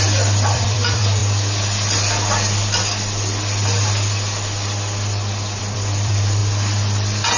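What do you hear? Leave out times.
Fish-cutting scissors being sharpened: repeated scraping strokes of the steel blade over a steady rasping hiss.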